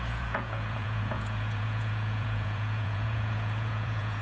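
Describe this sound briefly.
Caterpillar 950H wheel loader's diesel engine running under load as it moves a bucket of sand, its pitch rising and falling as it works.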